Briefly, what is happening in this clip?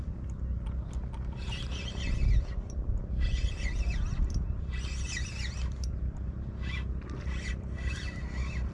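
A hooked fish being played and landed from the bank.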